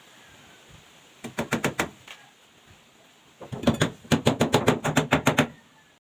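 Hammer driving nails into wooden formwork. A quick run of about six blows comes first, then after a pause a longer run of about a dozen rapid blows, roughly five or six a second.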